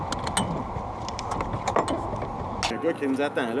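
The Campagna T-Rex's engine idling in neutral with a low, steady rumble, while several sharp clicks and knocks come from the open cockpit as the occupants move to get out. About three seconds in the rumble cuts off and a man's voice exclaims.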